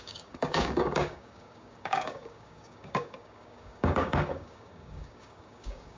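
Knocks and clatter of a plastic food container being handled and set down. There are a few clusters of sharp knocks, the loudest just past three and a half seconds in.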